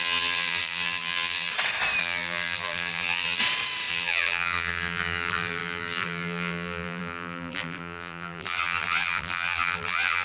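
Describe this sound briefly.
Electric hand drill with a 7mm bit boring into a snapped steel exhaust bolt in a motorcycle cylinder head, running in stops and starts with the bit squealing in the metal: drilling out the broken bolt so the hole can be re-tapped.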